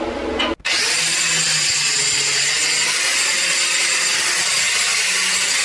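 Angle grinder running its disc against the end of a metal pipe held in a vise: a steady, loud grinding hiss that starts abruptly about half a second in.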